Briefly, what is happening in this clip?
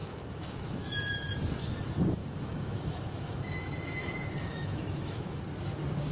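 A train of loaded intermodal freight wagons rolling past at close range, the wheels running steadily on the rails.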